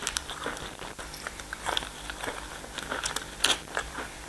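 Close-up crunching and chewing of a crisp, round Weilong rose-petal biscuit: a run of short, irregular dry cracks.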